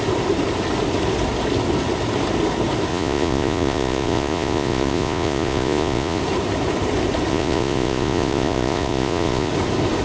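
Steady rushing of water pouring over a spillway.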